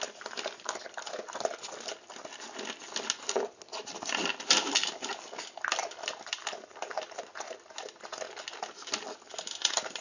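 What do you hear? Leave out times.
Dogs nosing at plastic packaging.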